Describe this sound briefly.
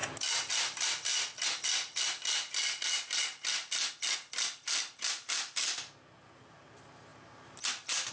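Hand tools and steel bearing-press adapters being handled on a concrete floor.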